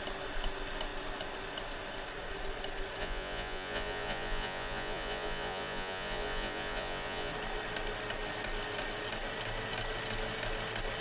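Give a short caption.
Cordless drill spinning a piston-ring gap filer's abrasive wheel, with a ring end held against it: a steady motor whine that rises slightly in pitch over a fast, fine scraping chatter as metal is ground off.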